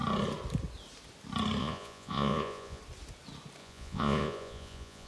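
Fallow deer stag roaring in the rut: four short, deep calls of about half a second each, the last about four seconds in.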